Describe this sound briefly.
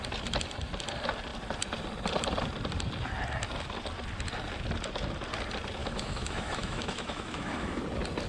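Full-suspension mountain bike (Fezzari La Sal Peak) riding over rough, wet slickrock: tyre noise on rock with frequent rattles and knocks from the bike over ledges and stones.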